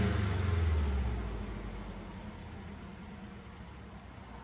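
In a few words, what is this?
car engine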